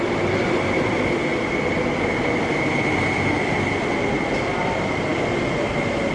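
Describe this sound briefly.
MTR Ma On Shan Line electric metro train running into the platform, its running noise carrying a steady high whine and lower motor tones that slowly fall in pitch as it slows.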